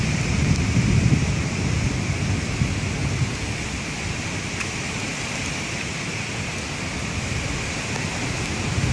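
Open wood campfire burning: a steady hiss over a low rumble, with a few faint crackles.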